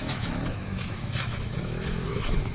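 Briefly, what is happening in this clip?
KTM 300 EXC two-stroke dirt bike engine running.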